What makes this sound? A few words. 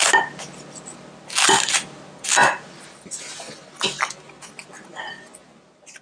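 crispy batter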